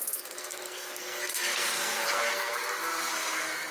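Machete blade scraping along a bamboo cane to trim off its nodes: a brief scrape at the start and a longer one from about one and a half seconds in, with a sharp tick as it begins.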